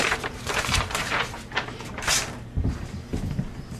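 Cardboard card boxes being handled on a table: a few short scrapes and rustles, the loudest a little past halfway, then a couple of soft knocks.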